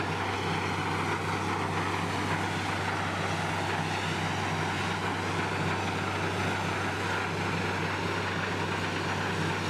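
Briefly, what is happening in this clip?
Truck-mounted borewell drilling rig running: its engine and air compressor make a loud, steady drone with a constant low hum and a broad hiss.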